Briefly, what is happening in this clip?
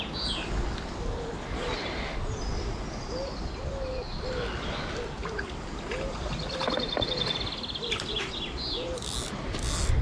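Birds singing: rapid high trills that come and go.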